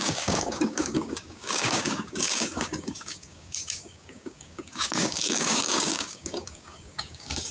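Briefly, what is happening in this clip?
Plastic wrapping being sliced with a utility knife, torn and crinkled off a hard plastic tool case, in irregular rustling bursts with a few sharp clicks and knocks as the case is handled and opened.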